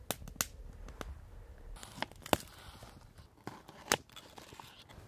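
Kitchen knife chopping shallots on a wooden cutting board: a string of sharp, irregular knocks.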